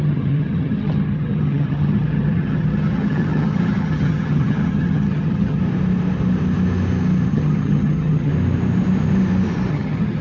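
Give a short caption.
CrossCountry Voyager diesel multiple unit moving slowly past along the platform, its underfloor diesel engines running with a steady low hum.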